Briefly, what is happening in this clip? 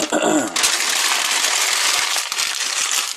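Sheet of white packing paper being pulled off a wooden table and crumpled.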